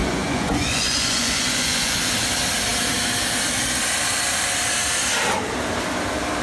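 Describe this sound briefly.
EUROVAC 20 hp central vacuum dust collection system running, a loud steady rush of air and blower noise.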